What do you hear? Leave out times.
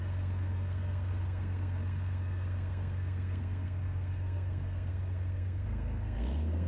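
Case 850K crawler dozer's diesel engine running steadily under load as it pushes dirt.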